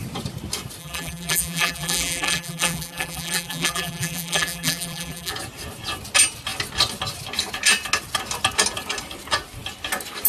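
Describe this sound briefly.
Socket ratchet clicking in quick, irregular runs as the 19 mm brake caliper carrier bolt is wound out.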